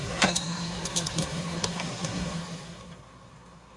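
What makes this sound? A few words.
machine hum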